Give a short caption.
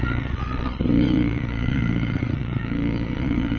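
Honda CRF250 Rally's single-cylinder engine running at low revs.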